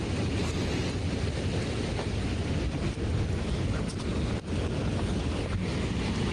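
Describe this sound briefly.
Steady rushing noise, heaviest in the low end: wind buffeting an outdoor handheld microphone.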